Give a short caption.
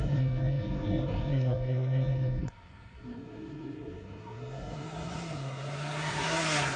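Whipple-supercharged 5.0L V8 of a 2021 Ford F-150 revved hard again and again, its pitch sweeping up and falling back, while the tires spin and squeal on the asphalt.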